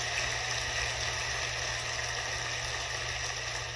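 Large congregation applauding, an even clatter that slowly dies down, heard from a television's speaker over a steady low hum.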